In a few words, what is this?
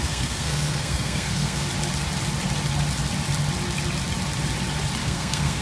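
sizzling sauce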